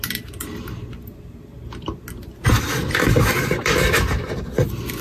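Fingers handling a small LED light-stick assembly and its thin wires on a work table: scattered light clicks and rustles, becoming busier about halfway through.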